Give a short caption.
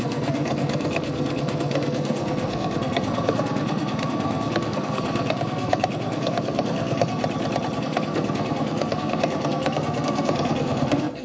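Computerized electric sewing machine stitching steadily through layered fabric at a fast, even needle rate.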